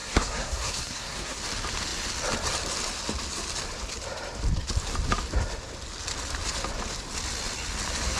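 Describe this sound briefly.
Mountain bike riding over a rocky trail: irregular knocks and clatter of the tyres, chain and frame striking rock, over a steady low rumble.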